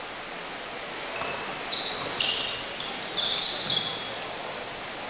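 Basketball shoes squeaking on a wooden gym floor: a flurry of short, high squeaks from many players, thickest about two and a half to four seconds in. A basketball bounces a few times.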